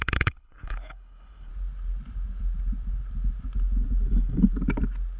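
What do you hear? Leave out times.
Wind buffeting an action camera's microphone, a low rumble that swells and fades.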